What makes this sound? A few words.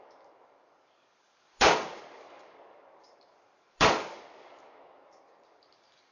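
pistol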